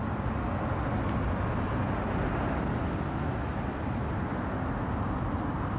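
Steady outdoor hum of distant traffic, with three short, very high faint chirps over it.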